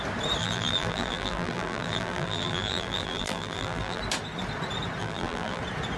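Model train running along the track, its wheels or motor giving an on-and-off high squeal over a steady rolling noise. Two sharp clicks come just under a second apart, about three and a half seconds in.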